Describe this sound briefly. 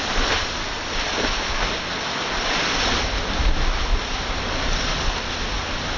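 Waves breaking and surf churning in a rough inlet, with wind buffeting the microphone.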